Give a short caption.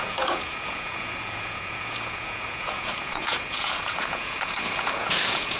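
Irregular crunches and clicks.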